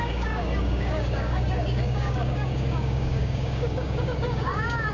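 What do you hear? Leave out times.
Karosa B961 articulated city bus driving, heard from inside the passenger cabin.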